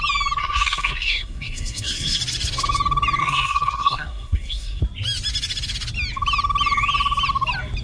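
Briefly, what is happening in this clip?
Bird-lure recording of small forest birds such as babblers.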